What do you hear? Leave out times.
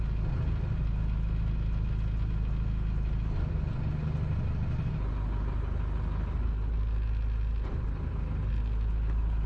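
Boat engine idling with a steady low rumble.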